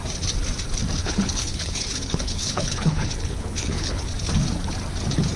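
Steady low rumble of wind and water around a small center-console fishing boat drifting at sea, with a few faint clicks.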